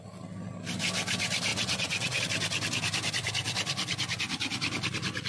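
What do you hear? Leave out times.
Hand-drill fire spindle twirled fast between the palms, its tip grinding into a wooden hearth board in a rapid, even rasping rhythm as it works up hot friction dust.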